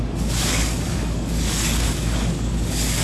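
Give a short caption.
Short-handled straw broom sweeping leaves and grit across bare dirt.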